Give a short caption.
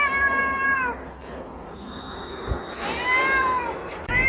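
Domestic cat meowing.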